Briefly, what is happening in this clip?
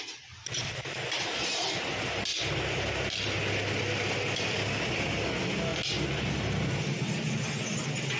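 A steel spoon stirring chicken pieces in a metal kadai, with repeated sharp scrapes and clinks against the pan.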